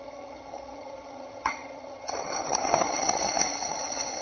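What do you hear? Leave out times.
Stick-welding arc from a 7018 electrode at about 135 amps laying a tack weld on 1/4-inch mild steel.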